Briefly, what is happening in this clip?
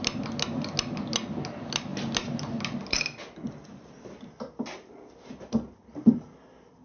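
Milling machine with its table being moved under the drill.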